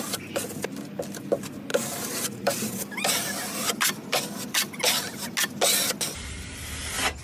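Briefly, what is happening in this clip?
Metal drywall knife scraping wet joint compound across a drywall patch, in a run of short, irregular strokes.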